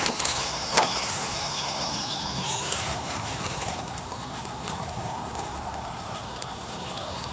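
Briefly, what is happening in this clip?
Thin dry twigs being laid over a freshly lit fire in a metal fire pit: sharp clicks and snaps of sticks knocking together and against the steel, along with the kindling catching.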